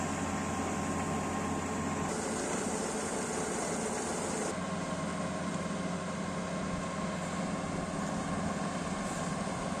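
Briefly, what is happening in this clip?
Kubota AR90 combine harvester running steadily, its engine and threshing and unloading machinery going as grain is augered out into a trolley.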